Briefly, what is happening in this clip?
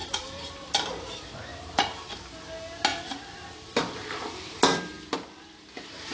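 Minced beef sizzling as it goes into a hot aluminium wok of fried garlic and onion and is stirred.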